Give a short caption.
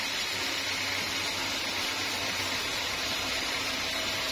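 Homemade band sawmill running steadily, its blade sawing through a hard teak log.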